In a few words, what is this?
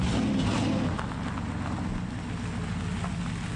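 truck engine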